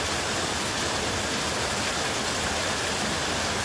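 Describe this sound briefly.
Heavy downpour, about an inch an hour, falling onto a flooded sandy yard: a steady, even hiss of rain pelting standing water.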